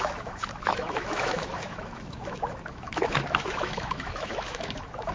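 Kayak being paddled on calm water: irregular splashes and drips of the paddle blades dipping in, with water swishing around the kayak.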